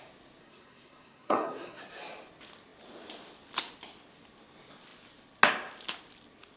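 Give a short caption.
Chopping blows on wood: about nine heavy strikes in quick succession, each ringing out briefly.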